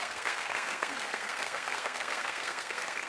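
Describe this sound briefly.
Studio audience applauding steadily, a dense patter of many hands clapping.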